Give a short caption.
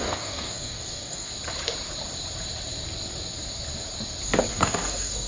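Steady high-pitched insect buzzing, with the soft sloshing and trickling of a bamboo raft being poled through water and a few sharp wooden knocks.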